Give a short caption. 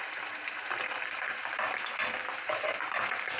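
Pieces of lamb liver sizzling and crackling in hot vegetable oil in a thick-walled cast-iron skillet, a dense run of small pops. A metal spatula scrapes and taps the pan as the pieces are turned.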